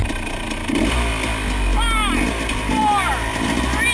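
Enduro dirt bike engine idling steadily at a standstill, with a sharp click right at the start.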